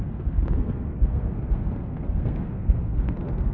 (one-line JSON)
{"title": "Sant Francesc, València, Valencia, Spain - fireworks before las fallas", "date": "2016-03-10 14:00:00", "description": "every day before the big event \"las fallas\" there s a fireworks with a certain sound choreography....", "latitude": "39.47", "longitude": "-0.38", "altitude": "22", "timezone": "Europe/Madrid"}